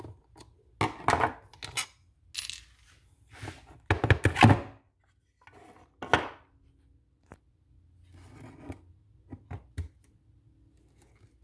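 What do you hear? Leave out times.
Screwdriver and hard plastic battery housing being worked and handled during disassembly: scattered clicks and light knocks.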